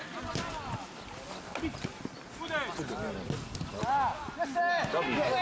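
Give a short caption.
Footballers shouting to one another on an outdoor pitch, with a few sharp thuds of the ball being kicked.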